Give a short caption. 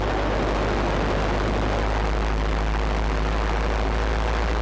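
Paramotor engine and propeller running steadily at cruise, close behind the microphone, with heavy wind rumble on the microphone.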